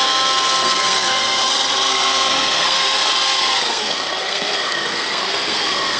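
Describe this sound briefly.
Electric motors of a 3D-printed RC tracked snow machine and its snowblower attachment whining as it throws snow, the pitch wavering with load.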